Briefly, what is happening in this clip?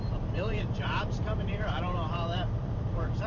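Steady low drone of a semi truck's engine heard inside its cab, with a man's voice talking over it off and on.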